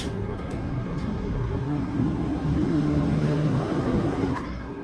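Engine hum and hiss of a passing vehicle, swelling and then fading, with one sharp click just after the start.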